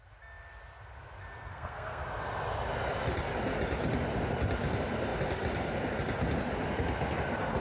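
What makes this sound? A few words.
train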